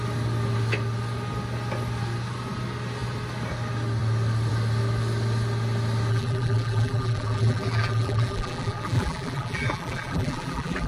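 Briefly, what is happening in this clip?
Diesel engine of a truck-mounted borewell drilling rig running steadily while the drill pipes are hoisted out of the finished bore, its note swelling and easing a couple of times, with a few faint metallic clinks.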